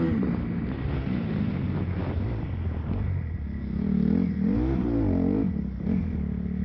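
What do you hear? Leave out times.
Dirt bike engine under hard riding, its revs rising and falling again and again as the throttle opens and closes, with knocks and rattles from the bike over rough ground.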